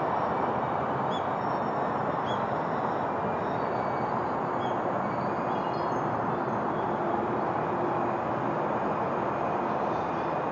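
Freight train of oil tank wagons rolling past, a steady rush of wheel-on-rail noise with a few faint high squeaks.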